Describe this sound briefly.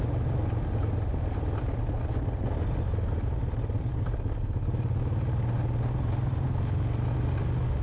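Honda Recon 250 ATV's single-cylinder four-stroke engine running steadily under way, a constant low drone that holds the same pace throughout.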